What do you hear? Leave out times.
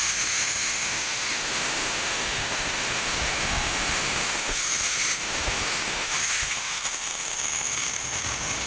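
Angle grinder grinding steel.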